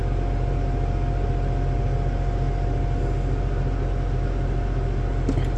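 Steady mechanical hum, deep and constant with a single steady tone over it, as from a fan or motor running. A faint tick about five seconds in.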